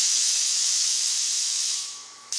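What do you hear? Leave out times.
Homemade Tesla coil firing.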